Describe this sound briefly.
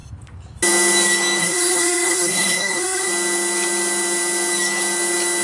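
Table saw running at steady speed, a constant whine with a few brief bumps.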